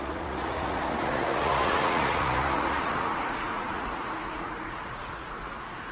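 A car passing by on the street, its tyre and engine noise swelling to a peak about one and a half seconds in and then slowly fading away.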